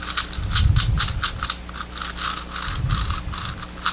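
ShengShou 4x4 speed cube being turned quickly by hand: a fast run of faint plastic clicks, about four to five a second, as the layers snap round. The cube is tightened as far as it will go.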